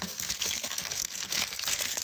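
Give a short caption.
Kitchen handling sounds as an iced coffee is put together in a glass mason jar.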